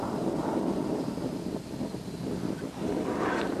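Small butane crème brûlée torch burning with a steady hiss of flame as it scorches carved wood.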